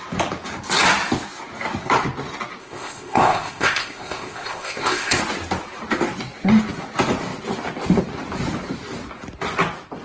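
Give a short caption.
Cardboard box being opened by hand: tape strips pulled off and cardboard flaps scraping and folding open, a stream of rustles with several sharp snaps and knocks.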